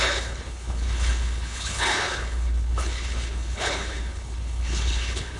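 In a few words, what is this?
breathing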